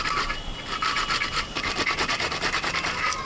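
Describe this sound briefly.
Grapes rubbed against a metal box grater over a steel plate, grated to pulp to press out their juice: quick repeated scraping strokes.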